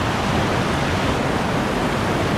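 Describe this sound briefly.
Whitewater rushing over a boulder ramp in a river, heard up close from a kayak in the rapid; a steady, loud rush of water.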